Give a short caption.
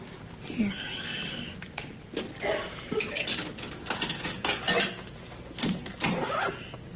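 Coins clinking and the metallic clicks and clunks of a soda vending machine being worked: a scattered run of sharp knocks.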